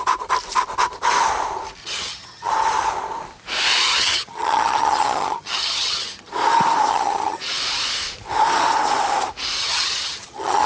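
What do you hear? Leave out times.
A man doing a forceful breathing exercise.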